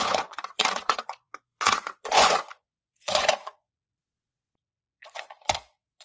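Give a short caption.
Small hard-plastic toy containers clattering and clinking against one another in about ten short bursts with brief silent pauses.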